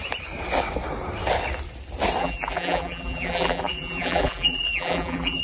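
Footsteps rustling through long grass. From about halfway through, a short, high, even call repeats about every three-quarters of a second.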